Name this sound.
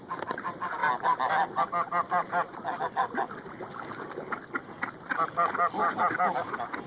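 goose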